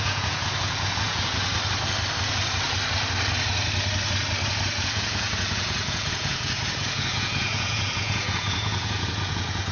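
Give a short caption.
2012 Ducati Monster 1100 Evo's air-cooled L-twin engine idling steadily.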